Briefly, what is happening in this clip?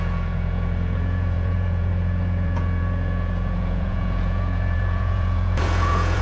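Komatsu D31 bulldozer's diesel engine running steadily.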